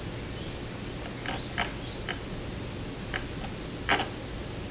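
Computer mouse clicking faintly: about half a dozen short, irregular clicks over a low steady hum.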